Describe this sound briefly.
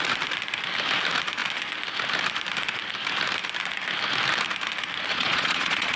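HO-scale model train approaching and passing.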